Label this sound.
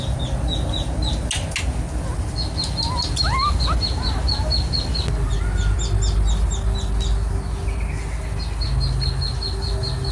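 animal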